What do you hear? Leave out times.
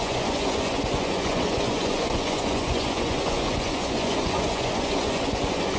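Steady rain falling, with no single drops standing out.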